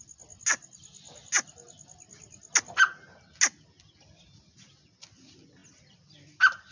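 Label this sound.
gray francolin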